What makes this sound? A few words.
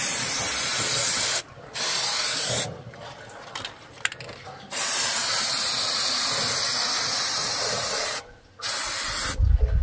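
spray paint can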